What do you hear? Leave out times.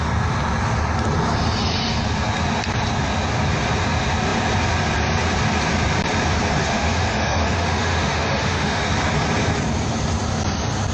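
Steady low engine rumble of heavy vehicles and machinery on a ferry's vehicle deck, with an even noisy hiss over it and no breaks.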